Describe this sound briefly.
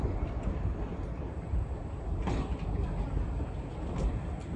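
Train wheels rolling slowly on old jointed track.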